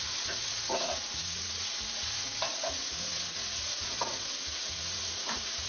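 Chopped onion, garlic and shredded carrot sizzling in hot oil in a sauté pan, with a slotted spoon stirring through them and now and then scraping or knocking against the pan.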